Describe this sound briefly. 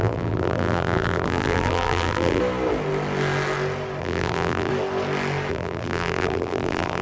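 Monster truck engine revving hard.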